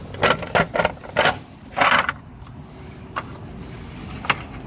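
Sharp clicks and knocks as a motorcycle's front mudguard is handled against the fork and wheel: three quick knocks in the first second and a half, a short rattle about two seconds in, then two single knocks further apart.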